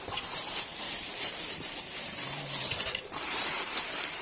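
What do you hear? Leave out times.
Food sizzling in a pan over a campfire, a steady hiss with fine crackles.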